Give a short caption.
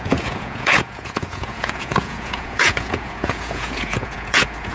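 A strip of paper scratch-off lottery tickets being torn apart along the perforations, one ticket at a time.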